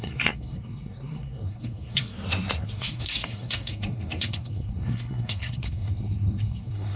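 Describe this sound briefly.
Steady, high-pitched drone of insects, with scattered sharp clicks and knocks as a chain-link gate and its latch are handled.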